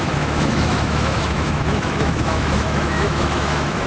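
A boat's engine running steadily under way, a low drone with the wash of water and wind buffeting the microphone.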